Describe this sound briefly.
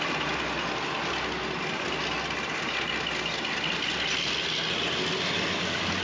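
Class 42 Warship diesel-hydraulic locomotive D821 Greyhound running past with its twin Maybach diesel engines, an even low pulsing throb that is loudest as it comes closest.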